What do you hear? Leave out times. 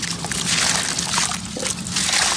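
Wet sand-cement chunks crumbled and squeezed by hand in a tub of water: many short gritty crunches mixed with sloshing, trickling and splashing water.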